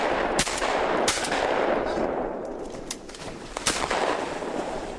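A rapid volley of about half a dozen shotgun blasts from several hunters firing at flying ducks, the loudest at the start, about half a second in and near the middle, each ringing out in a long echo.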